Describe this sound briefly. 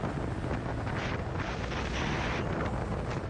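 Snowmobile running at a steady speed along a snow trail, with heavy wind buffeting the microphone over its engine and track noise in a constant loud rumble.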